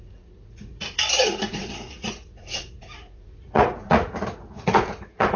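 Glass jar and kitchen utensils clinking as chopped onion is added to a glass mixing bowl: a brief scrape, then a quick run of sharp taps and knocks on glass.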